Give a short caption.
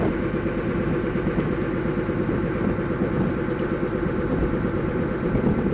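Passenger boat's engine running steadily, heard from on board.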